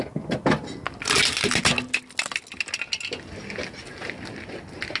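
A blue-glazed ceramic object crushed under a car tyre on gravel: a burst of sharp cracks and clinking shards about a second in, then smaller crunches and tinkles of breaking pieces that fade away.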